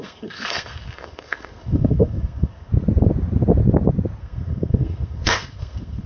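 Excalibur recurve crossbow firing a bolt: a single sharp snap of the string and limbs near the end. Low rumbling noise on the microphone comes before it.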